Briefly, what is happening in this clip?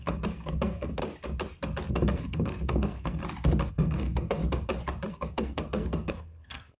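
Wire whisk beating thick idli batter in a steel pot.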